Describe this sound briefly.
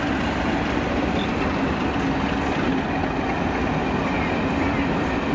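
Class 37 diesel-electric locomotive passing close by, its English Electric twelve-cylinder engine running with a steady low note while wheels rumble and clatter on the rails.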